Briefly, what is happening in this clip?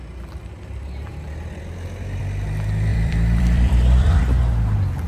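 A car driving past.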